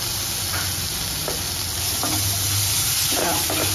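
Chopped tomatoes and onion-spice masala sizzling steadily in hot oil in a non-stick kadhai, with a few light scrapes of a plastic spatula stirring them in.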